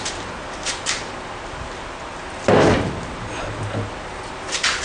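Hand arbor press being worked on steel tool-post parts: a few light metallic clicks, then one loud clunk with a short ring about two and a half seconds in as the ram forces a part into a press fit.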